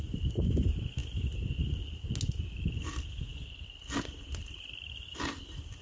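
Small wood fire crackling, with several sharp pops mostly in the second half, as burning sticks drop into a rain-soaked hole and hit the water and wet mud at its bottom. A steady high trill runs behind it.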